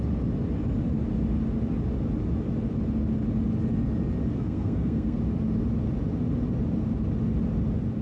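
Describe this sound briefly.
Airbus A319 cabin noise during the descent on approach: steady rumble of the jet engines and rushing airflow heard from a window seat beside the wing. A steady low drone rides on top.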